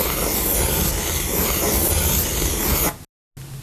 Sound effects > Objects / House appliances
Pencil scribble slow long
Pencil scribbles/draws/writes/strokes slowly for a long amount of time.
pencil, draw